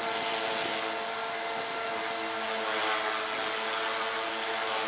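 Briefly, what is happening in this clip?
Align T-REX 450 electric RC helicopter's motor and rotor, heard from a camera mounted on the helicopter: a steady high whine of several tones.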